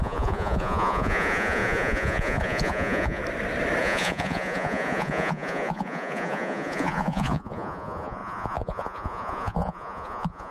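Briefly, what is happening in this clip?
Sea water sloshing and gurgling around a camera held at the surface, repeatedly dipped under and lifted out as small waves wash over it, in an irregular, surging wash.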